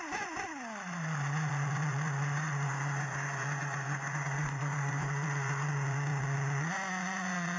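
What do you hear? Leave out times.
Small nitro engine of a 1/8-scale RC buggy, heard up close from an onboard camera.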